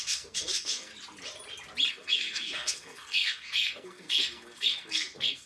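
A flock of pet budgerigars chattering and chirping, a busy stream of short, bright calls with soft warbling underneath.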